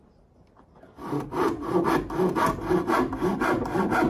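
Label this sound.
hand saw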